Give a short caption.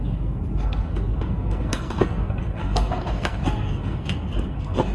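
Hands unboxing a plastic GPS tracker from its cardboard box: a scattering of light clicks and taps of plastic and cardboard.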